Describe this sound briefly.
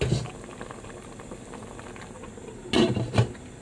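Coconut milk sauce with shrimp in a pot: a wooden spatula stirs and knocks against the pot a few times.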